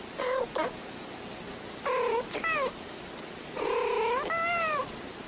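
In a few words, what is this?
cat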